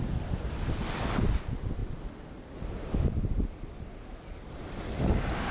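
Small waves washing up on a sandy beach, with wind buffeting the microphone; the surf swells louder about half a second in and again near the end.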